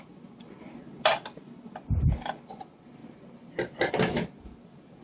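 Clicks and knocks of a steel rifle magazine and a folding knife being handled on a tabletop: a sharp click a little over a second in, a dull thump about two seconds in, and a cluster of metallic clatter around four seconds.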